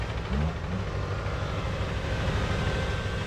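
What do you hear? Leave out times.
Kubota combine harvester's diesel engine running steadily under load as the tracked machine climbs a steep bank.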